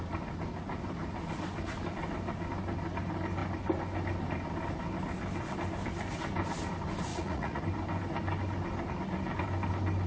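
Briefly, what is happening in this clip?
Homemade gamma-type Stirling engine running with a steady, rhythmic mechanical clatter, after new cooling fins have been fitted.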